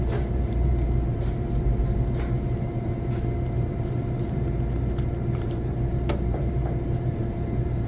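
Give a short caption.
Steady low machinery hum with a few constant tones over it, and scattered small clicks and taps of roller grill parts being handled.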